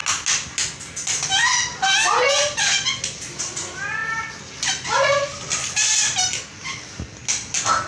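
Cat mewing over and over, short high calls that rise and fall in pitch, amid many sharp taps and clicks.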